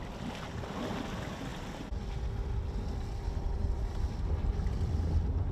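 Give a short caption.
Wind buffeting the microphone over the wash of ocean waves on a boat offshore.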